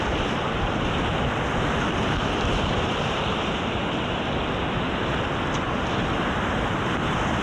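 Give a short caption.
Loud, steady rush of whitewater rapids churning around a kayak, heard from the boat itself at water level.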